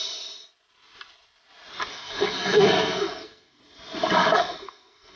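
Scuba diver's regulator exhaling bubbles underwater, heard as four short bursts of bubbling hiss with silent gaps between them.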